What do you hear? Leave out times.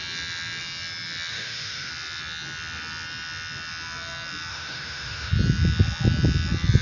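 Mi beard trimmer's motor running with a steady high buzz while it is drawn over facial stubble.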